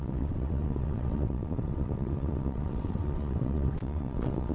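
Wind buffeting the microphone on the deck of a fishing boat at sea, a steady low rumble with the boat's engine hum underneath, and a faint click about four seconds in.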